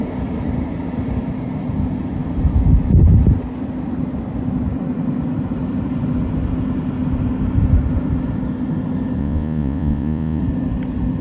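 Freight train rumbling away into the distance after passing through, leaving a steady low hum. A brief, loud low rumble comes about two and a half seconds in.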